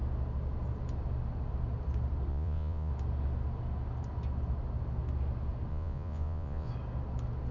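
Steady low outdoor rumble, with faint high ticks about once a second.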